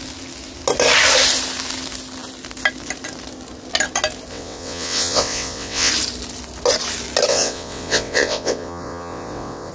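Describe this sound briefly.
Chicken stir-frying in a carbon steel wok: sizzling, with sharp clanks and scrapes of a metal ladle against the wok.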